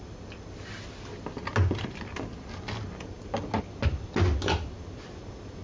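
A series of sharp clicks and knocks of kitchenware being handled, ending with a glass saucepan lid being set onto the pot: the loudest clink comes about four seconds in, with a smaller one just after.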